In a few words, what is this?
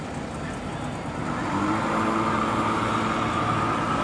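ship horn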